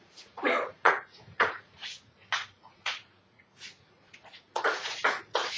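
Table tennis ball bounced on the table before the serve, about two sharp clicks a second. Near the end the serve goes in and a quick run of bat and table hits follows in a rally.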